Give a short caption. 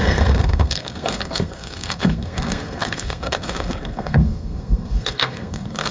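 Clear plastic wrapping crinkling and tearing as it is worked off a plastic fragrance-oil bottle, with scattered crackles throughout.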